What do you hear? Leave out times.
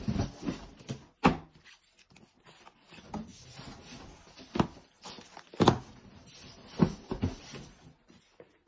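Small cardboard phone boxes being taken out of a large cardboard carton and set down on a table, giving irregular knocks and thuds mixed with the rustle of cardboard being handled.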